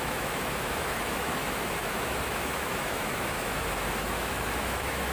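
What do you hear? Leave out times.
Fast-flowing river rushing over rocks and through rapids: a steady, even rush of white water.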